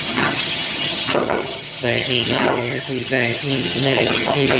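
Burger patties sizzling on a stovetop griddle, with a few sharp utensil clicks in the first second or so. From about two seconds in, a man hums over the sizzle.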